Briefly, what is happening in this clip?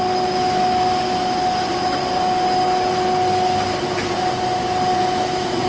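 WPC plastic profile extrusion line running: a steady machinery drone of motors and fans.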